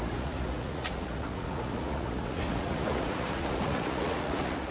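Wind buffeting the microphone over the wash of waves on a rocky shoreline, with a short sharp tick about a second in.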